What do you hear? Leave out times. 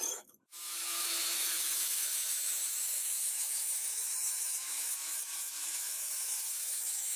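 Electric angle grinder with an abrasive disc grinding the edge of a rusted steel sword blade: a steady high whine with hiss, its pitch sagging whenever the disc is pressed into the steel. A few light knocks come before it starts.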